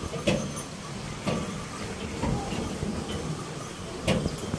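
Bullock cart rolling over a dirt track: a steady rattling rumble from the cart, with a knock or jolt every second or two.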